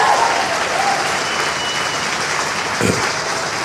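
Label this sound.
audience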